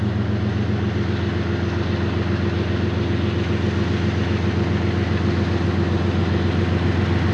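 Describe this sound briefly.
BNSF diesel-electric locomotive engine running, growing steadily louder as it approaches.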